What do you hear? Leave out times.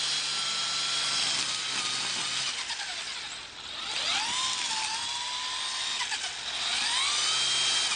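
Cordless string trimmer's electric motor whining steadily as it cuts weeds, its pitch wavering a little with the load, with a few sharp ticks from the line striking something.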